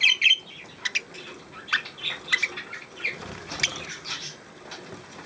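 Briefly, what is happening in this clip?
Pet budgerigars fluttering their wings in a cage as they hop on and off a hand, with short chirps now and then.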